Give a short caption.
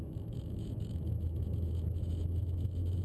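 Peugeot RCZ R's turbocharged 1.6-litre four-cylinder engine and road noise heard from inside the cabin on track: a steady low drone with no hard revving.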